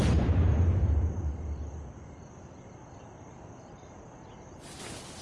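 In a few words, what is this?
crickets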